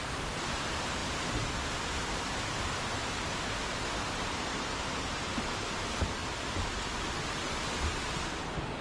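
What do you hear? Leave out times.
Varone waterfall pouring, a steady rush of falling water.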